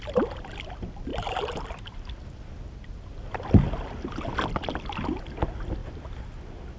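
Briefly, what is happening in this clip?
Water sloshing and small splashes around a kayak.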